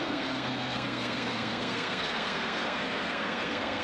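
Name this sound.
aircraft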